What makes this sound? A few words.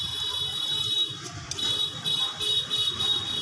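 alarm tone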